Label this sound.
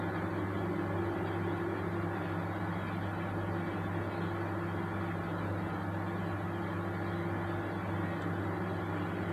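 machine hum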